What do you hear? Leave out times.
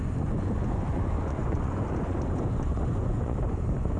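Wind buffeting a bike-mounted action camera's microphone as a road bike rides at speed, a loud steady rumble.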